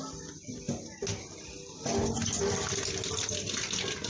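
Soaking water pouring from a plastic bottle of cracked green olives into a stainless-steel sink, starting about two seconds in and running steadily. This is the daily draining of the olives' water during curing. A single sharp click comes about a second in, as the bottle's cap is being unscrewed.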